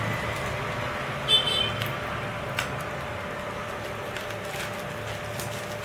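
Bubble wrap around a boxed hard drive being handled and pulled open: scattered crinkles and clicks over a steady background hum. The loudest is a sharp crackle with a brief squeak about a second in.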